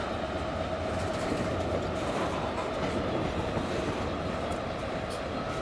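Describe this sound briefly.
A container freight train behind a Class 66 diesel locomotive rolls past at a steady speed: a continuous rumble of wagon wheels on the rails with repeated clacks over rail joints.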